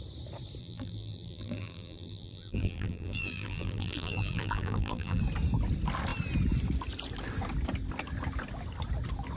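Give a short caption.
Insects droning steadily in a high, even tone.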